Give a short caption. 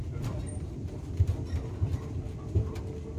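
Museum tram running on its rails: a heavy low rumble with irregular knocks and clatter from the wheels and running gear.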